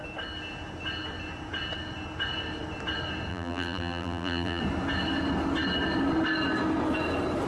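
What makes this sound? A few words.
train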